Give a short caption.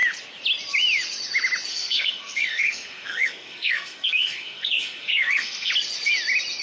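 Several birds singing together in dense overlapping chirps and whistles.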